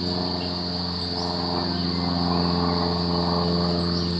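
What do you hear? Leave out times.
Steady, high-pitched trill of an insect singing without a break, with faint bird chirps and a low, wavering hum underneath.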